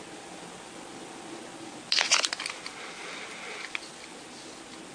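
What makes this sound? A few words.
watch handling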